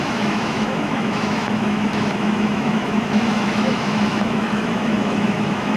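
Steady low hum over an even hiss, with a faint high whine coming and going: the room tone of an indoor ice rink's air-handling and refrigeration plant.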